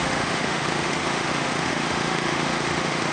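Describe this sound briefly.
Two-stage snowblower engine running steadily under load as the machine is pushed along, with the whir of its auger and impeller.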